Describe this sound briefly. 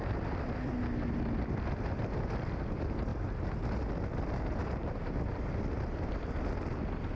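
KTM Super Adventure V-twin motorcycle engine accelerating.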